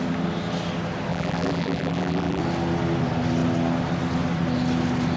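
A steady mechanical hum, a low drone made of several even tones that holds level throughout, with a brief snatch of voice about one and a half seconds in.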